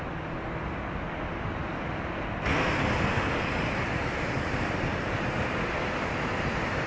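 Outdoor ambience of wind on the microphone and water washing, over a low rumble. About two and a half seconds in it jumps suddenly to a louder, hissier level.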